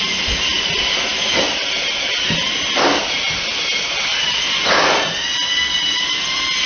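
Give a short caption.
Tracked robot's two small DC gear motors (with encoders) driving it forward: a steady high-pitched motor whine with track rattle, starting and stopping abruptly. A few knocks come as a foot shoves the robot, and the gyro steers it back on course.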